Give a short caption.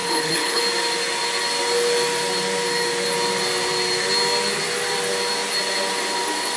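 Bissell 6583 upright vacuum cleaner running on carpet, its motor whine holding a steady pitch.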